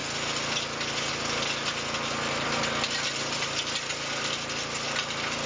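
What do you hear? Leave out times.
Portable rock crusher running: a 6.5 hp engine spins eight chain hammers in a steel drum, pulverizing quartz rock into fine powder, a loud, steady noisy clatter with the engine's steady hum underneath.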